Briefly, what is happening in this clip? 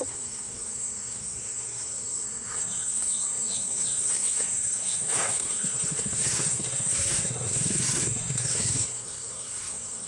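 Steady high-pitched drone of insects in rural vegetation.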